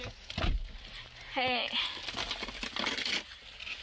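A car door shutting with a single heavy thump about half a second in. Then comes a brief hummed voice sound, and light clicking and rattling as things are handled in the car cabin.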